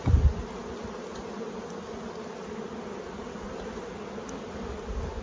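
Honeybees buzzing steadily around an open hive, agitated by the Fischer's Bee-Quick fume board driving them down out of the honey super. A short low thump about half a second in as the wooden fume board settles onto the box.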